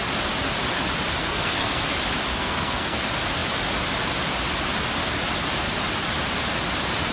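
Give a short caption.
Iguaçu Falls' waterfalls and rapids, a steady, loud rush of falling water.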